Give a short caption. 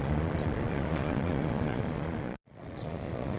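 Chicago 'L' rapid-transit train running on the steel elevated structure overhead.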